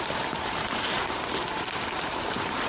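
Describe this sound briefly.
Footsteps and rustling through forest undergrowth, with a few sharp cracks like snapping twigs.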